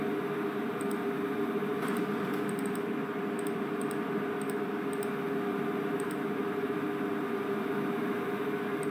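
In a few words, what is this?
machine hum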